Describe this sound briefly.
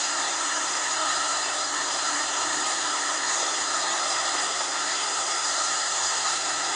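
Electric belt sander running steadily, a constant whine over a hiss, as the edge of a curved wooden piece is sanded smooth on its belt.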